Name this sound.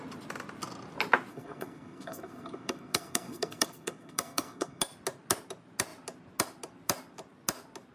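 tapping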